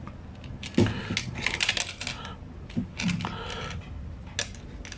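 Irregular small clicks and rustling of hands working a rubber squid skirt over a metal jig and its hooks, with a sharper click about a second in and another near the end.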